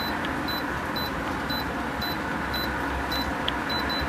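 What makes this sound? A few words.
air conditioner beeper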